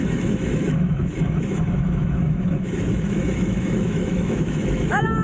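Sky-cycle bicycle rolling along its overhead steel cable: a loud, steady rumble. About five seconds in, a person lets out one long call.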